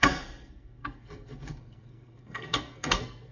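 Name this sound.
hammer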